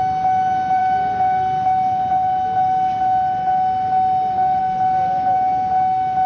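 Railway level-crossing warning alarm sounding as a commuter train approaches: one steady high tone that pulses about twice a second, over low traffic and train rumble.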